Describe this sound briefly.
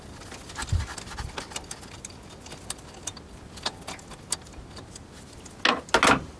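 Small metallic clicks and rattles of a socket extension turning the auxiliary belt tensioner's bolt out by hand.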